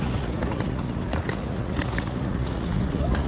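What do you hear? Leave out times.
Strong gusty wind buffeting the phone's microphone, a continuous rumbling rush that rises and falls.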